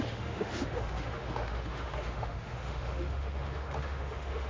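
Steady rush of shallow river water running over rocks, heard close by, with a low rumble under it.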